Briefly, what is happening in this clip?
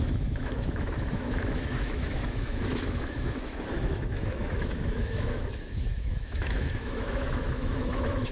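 Mountain bike riding down a dirt bike-park jump trail: a steady rolling rumble of tyres on hard-packed dirt, with wind and many small knocks and rattles from the bike. The rumble drops out briefly a few times.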